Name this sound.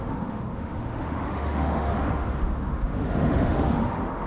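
car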